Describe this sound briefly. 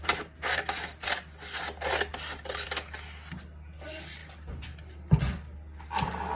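Scissors snipping a strip of brown card into small squares, a sharp click with each cut, repeated many times over a steady low hum.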